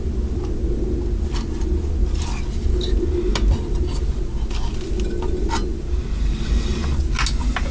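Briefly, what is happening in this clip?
Scattered small clicks and brief scrapes from a printed circuit board and capacitor leads being handled, pressed in and turned over on a workbench, over a steady low hum.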